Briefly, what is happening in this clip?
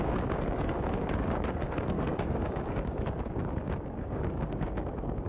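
Heavy wind buffeting the microphone on a moving motorcycle, with the bike's running and road noise underneath and frequent short knocks and rattles throughout.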